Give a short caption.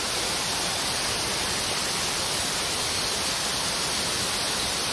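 Steady, even rush of flowing water, with no other sound standing out.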